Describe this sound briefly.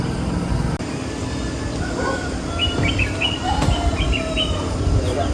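Village evening ambience: birds chirping and whistling.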